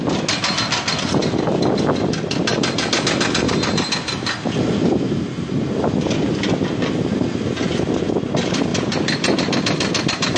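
Hydraulic breaker on a digger hammering at the concrete base of a minaret: a fast, even rattle of blows over the machine's running engine. It pauses briefly near the start and again about eight and a half seconds in, then resumes.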